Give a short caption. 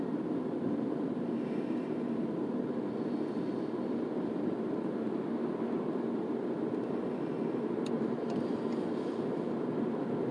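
Steady road and engine noise heard inside a moving car's cabin.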